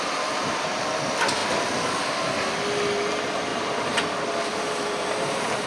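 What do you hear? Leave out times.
Tractor engines running steadily at a silage clamp. First a JCB Fastrac 4220 runs while its 18-tonne Bailey trailer tips grass.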